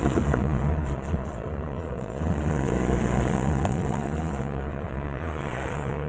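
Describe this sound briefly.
Small single-cylinder four-stroke engine of a TVS XL100 moped running steadily.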